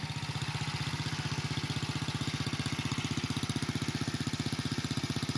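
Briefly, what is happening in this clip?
Engine of a 1967 Sears Custom 6 garden tractor running steadily, with the tractor standing still.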